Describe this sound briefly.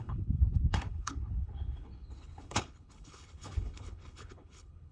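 Scattered clicks and knocks of hard plastic being handled: the spring clips of the truck's air filter box are unlatched and the lid with its intake tube is lifted off.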